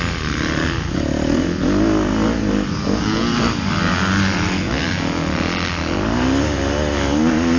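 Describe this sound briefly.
MX2-class motocross bike engine revving hard as it is ridden around a dirt track, the pitch repeatedly climbing and dropping with throttle and gear changes, heard close from the rider's helmet.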